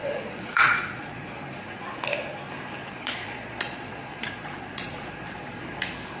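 A crisp bite into a firm, unripe green ambarella (cóc) about half a second in, followed by crunchy chewing heard as a handful of sharp, irregular crunches.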